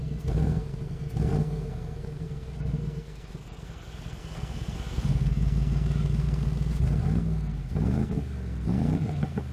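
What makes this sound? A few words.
car engine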